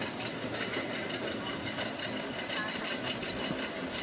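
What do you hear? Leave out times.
Small-scale maize roller mill and its milling line running steadily under test: a loud, even machine noise with several steady tones over a hiss.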